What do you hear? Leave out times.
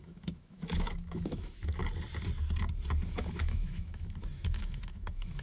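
Small metal clicks and scrapes of old outlet mounting screws being worked out of a plastic electrical box by hand, scattered irregularly over a steady low rumble.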